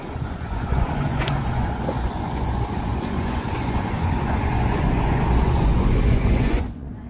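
A car driving through a street intersection, its engine and tyre noise growing louder as it approaches, then cutting off suddenly near the end.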